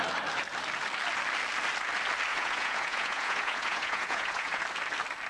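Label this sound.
audience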